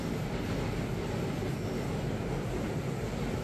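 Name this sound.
subway train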